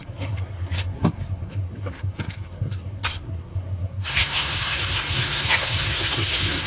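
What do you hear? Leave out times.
Aluminium foil crinkling and crackling as it is folded and crimped into parcels, a run of quick irregular crackles.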